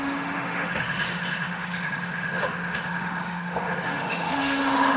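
Drive unit of an old rod-line oil-well pumping installation running, with a steady machine hum. Its steel pull rods scrape and clank as they move back and forth, giving scattered clicks.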